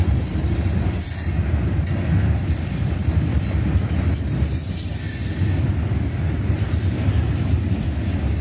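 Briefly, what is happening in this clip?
Freight cars rolling past at close range: a steady heavy rumble of steel wheels on the rails, with repeated clicks as the wheels cross rail joints and occasional short high wheel squeals.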